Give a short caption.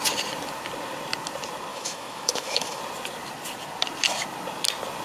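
Light metal clicks and knocks from a K20Z1 manual transmission's shift selector and case being handled.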